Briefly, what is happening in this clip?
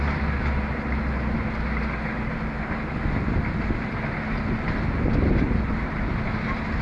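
Diesel engine of a truck-mounted telescopic crane running steadily while hoisting a steel girder.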